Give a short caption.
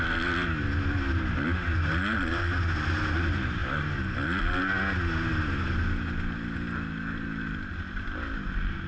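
Kawasaki 250 motocross bike's engine, heard from on the bike, revving up and dropping back over and over, its pitch rising and falling as it is ridden hard around a dirt track.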